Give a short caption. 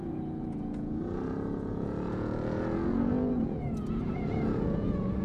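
Ram 1500 TRX's 6.2-litre supercharged HEMI V8 revving under hard off-road driving, its note climbing and dropping back several times.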